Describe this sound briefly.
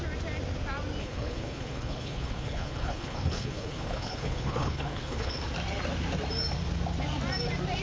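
Steady low rumble of vehicle traffic, with indistinct voices and many short high chirps over it.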